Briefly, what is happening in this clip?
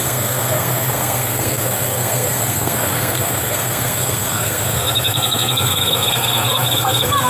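Outdoor rural ambience.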